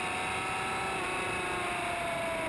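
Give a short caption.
Sport motorcycle engine heard onboard at racing speed, its pitch rising as the rider accelerates and falling as he eases off into corners, over steady wind noise.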